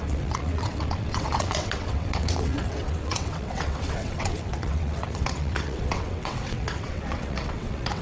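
Shod hooves of a King's Guard cavalry horse clip-clopping on stone paving as it steps about and turns, a string of sharp, irregular strikes. Crowd chatter runs underneath.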